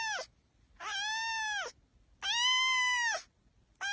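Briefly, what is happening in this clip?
A cat meowing repeatedly.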